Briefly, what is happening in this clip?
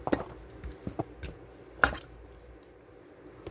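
Stainless steel potato masher pressing down into soft boiled potatoes in a metal bowl, lightly mashing them. Irregular clicks and knocks as the masher meets the bowl, a few louder ones among softer taps.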